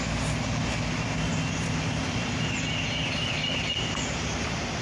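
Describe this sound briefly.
Outdoor backyard ambience.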